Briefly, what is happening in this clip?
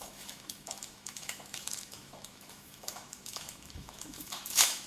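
Foil trading card pack being crinkled and torn open by hand: scattered small crackles.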